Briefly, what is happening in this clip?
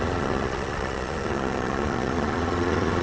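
Honda Africa Twin Adventure Sports' 1084 cc parallel-twin engine running on the road, its note rising and falling with the throttle.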